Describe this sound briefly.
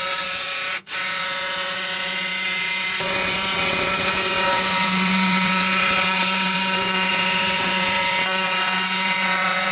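Cordless jigsaw cutting through okoume plywood, its motor and blade giving a steady, high whine.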